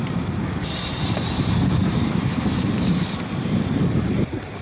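Fishing boat under way: a steady low rumble of engine, wind and water rushing past the hull. A thin high whine runs from about a second in until past three seconds.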